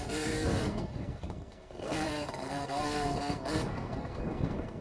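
A Husqvarna TC 50 kids' 50cc two-stroke motocross bike heard onboard while riding, its engine held high, then briefly easing off about two seconds in before climbing again. A rough rumble runs underneath.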